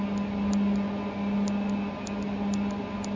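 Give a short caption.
Steady electrical hum from the powered equipment, with faint, irregular sharp clicks from the keypad's tactile push-buttons being pressed to step a parameter value.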